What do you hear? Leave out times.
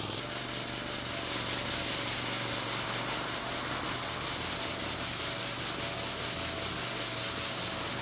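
Avant compact loader running steadily while its front-mounted rotary brush sweeper spins against the asphalt. An engine drone is heard under a dense, scratchy brushing noise.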